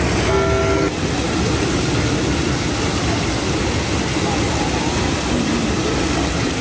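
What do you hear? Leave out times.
Outdoor city ambience: steady traffic noise.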